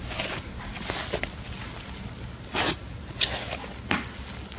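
Fluffy slime being pressed and squeezed by hand: soft, scattered crackles and squishes, with one sharp click about three and a half seconds in.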